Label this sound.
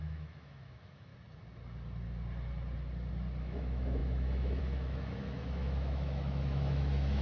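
engine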